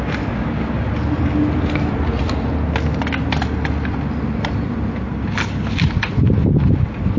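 Handling noise from a DeWalt rotary hammer and its dust-extraction attachment while a drill bit is fitted: scattered plastic and metal clicks over a steady low rumble, then a cluster of loud low knocks near the end.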